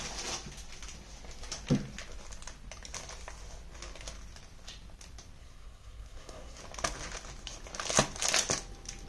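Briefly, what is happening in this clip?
Plastic bread bags and paper bakery bags crinkling and rustling in irregular bursts as the packages are picked up and set down on a table.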